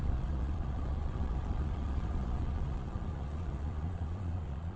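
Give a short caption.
A caboose rolling along the track behind a 65-ton Vulcan diesel locomotive: a steady low engine drone mixed with the rumble of the wheels.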